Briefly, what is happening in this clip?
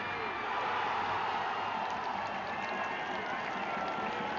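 Stadium crowd cheering and applauding a home goal, a steady mass of voices and clapping.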